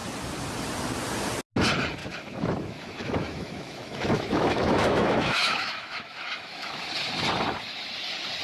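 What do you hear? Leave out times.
Typhoon-force wind and heavy rain, a loud, even rushing noise that swells and falls with the gusts and buffets the microphone.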